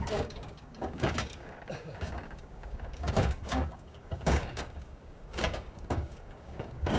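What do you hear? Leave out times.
Stripped-down riding lawn mower chassis clanking and knocking against a truck bed as it is heaved aboard, a string of irregular metal bangs.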